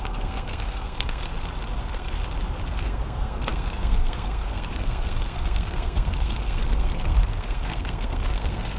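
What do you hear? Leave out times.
2010 Toyota Camry driving at highway speed in rain, heard from inside the cabin: steady tyre and road noise on wet pavement with a low rumble, and raindrops ticking on the windshield.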